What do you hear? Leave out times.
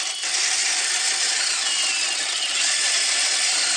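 Makita cordless impact driver hammering as it drives a long M10 threaded rod into a wooden beam through a 1/4-inch hex stud adaptor.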